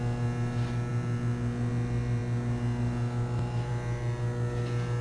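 Steady electrical mains hum from a 110 V DC battery charger on a 60 Hz supply: a low buzzing tone with higher overtones, with a few faint clicks.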